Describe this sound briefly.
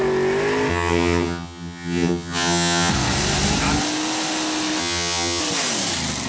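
565 cubic-inch big-block Chevy V8 of a 1966 Chevelle drag car, revving loudly. Its pitch rises and falls many times.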